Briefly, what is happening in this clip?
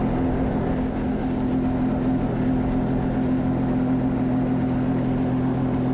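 Sea-Doo personal watercraft engine running steadily under way, holding an even pitch throughout.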